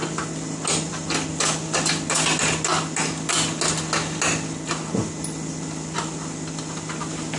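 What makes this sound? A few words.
telescope mount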